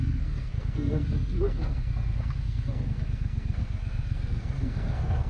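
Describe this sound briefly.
2019 Triumph Scrambler's parallel-twin engine running as the motorcycle is ridden over a rough dirt trail.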